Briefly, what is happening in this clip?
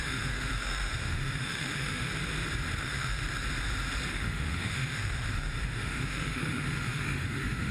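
Loud, steady rush of freefall wind over the flyer's camera microphone during a wingsuit flight.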